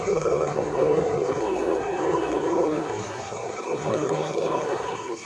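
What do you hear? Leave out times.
A 400 W brushless spindle on a CNC router milling mild steel with a used end mill: a steady spindle whine with the grainy noise of the cut.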